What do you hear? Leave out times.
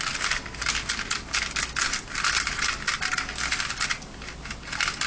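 X-Man Volt Square-1 puzzle being turned by hand: a fast, irregular run of light plastic clicks and clacks as its layers turn and the slice layer flips. The puzzle is new and not yet broken in.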